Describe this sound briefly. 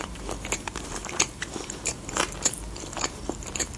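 A woman chewing a mouthful of baked sushi roll: a steady run of small, irregular wet clicks and crunches.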